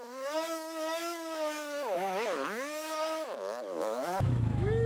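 ATV engine revving, its pitch rising and falling with the throttle, then changing abruptly about four seconds in to a steady, lower pulsing run.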